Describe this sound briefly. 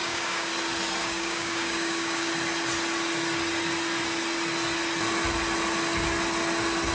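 Countertop blender running continuously.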